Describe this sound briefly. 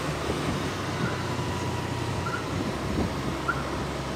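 Steady engine and road noise heard from inside a moving vehicle driving along a street.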